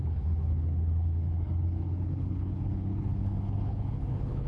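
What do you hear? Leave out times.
Lada 2101/21011 four-cylinder engine running under way, heard from inside the cabin with road and tyre noise. The engine note rises and falls with the throttle.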